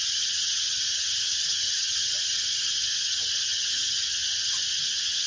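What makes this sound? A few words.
insects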